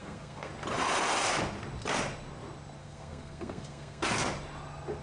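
Grommet-top curtains being drawn shut along a metal rod: a swish of fabric and rings sliding on the rod about half a second in, then a few sharp knocks and clicks as the panels are pulled and straightened.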